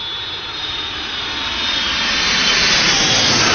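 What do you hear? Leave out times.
Jet airliner engines approaching, as in a flyby.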